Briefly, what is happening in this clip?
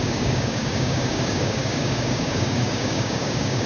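Steady rushing noise that holds an even level throughout.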